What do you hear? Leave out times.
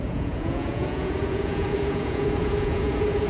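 ES2G Lastochka electric train heard from inside the car.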